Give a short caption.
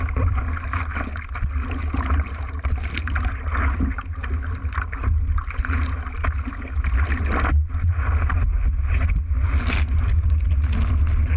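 Sea water rushing and splashing over a surfboard-mounted action camera, with a heavy low buffeting rumble and many small crackling splashes.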